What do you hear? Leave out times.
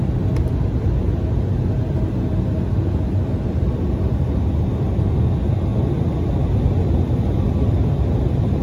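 Cabin noise of an Embraer 175 regional jet taxiing, heard from a window seat: the steady low rumble of its GE CF34-8E turbofans at taxi power.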